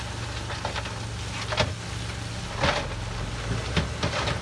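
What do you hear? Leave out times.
Diesel dump truck engines running as the trucks raise their tipper beds, with loose rock clattering and knocking as the loads shift and slide out.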